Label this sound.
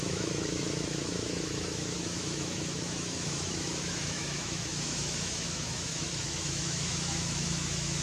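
motor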